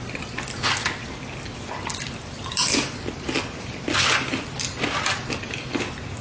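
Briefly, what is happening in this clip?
Close-miked chewing of a mouthful of burrito bowl (rice, chicken, beans), with soft, irregular mouth clicks and smacks.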